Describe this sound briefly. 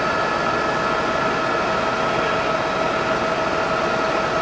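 Eurocopter helicopter in flight, heard inside the cabin: a steady rush of rotor and engine noise with a steady high whine over it.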